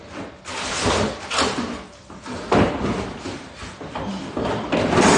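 Several short, noisy kitchen handling sounds, the loudest just before the end.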